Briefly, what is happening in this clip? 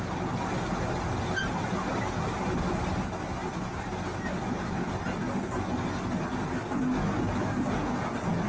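Steady low background hum and hiss.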